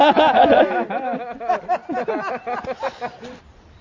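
Men laughing, a run of quick, pulsing bursts that dies away after about three and a half seconds.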